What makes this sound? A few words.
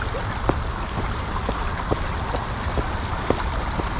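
creek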